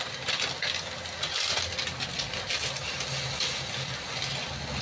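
Sliced bamboo shoots sizzling faintly in a wok, with scattered light clicks and taps at the pan, the loudest about one and a half seconds in, over a low steady hum.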